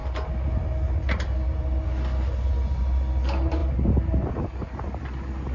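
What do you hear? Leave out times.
CAT 307B midi excavator's diesel engine running steadily under load, with a whine from the hydraulics that comes and goes as the boom and bucket move. Several clanks and rattles of stone as the bucket digs into a gravel pile.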